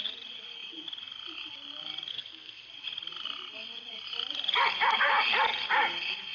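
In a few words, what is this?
frog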